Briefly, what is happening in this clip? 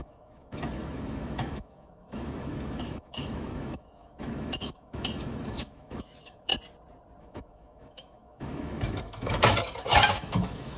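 Boiled potato being scraped off a ceramic plate into a bowl with a utensil: repeated scraping strokes with light clinks against the china.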